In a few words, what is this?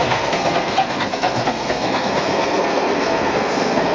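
steam train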